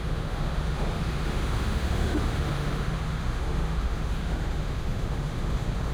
Walking through the market, motorcycle